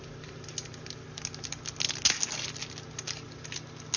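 Foil wrapper of a Topps Chrome Cosmic trading card pack crinkling and tearing as it is ripped open by hand: a run of sharp crackles, loudest about two seconds in and again near the end.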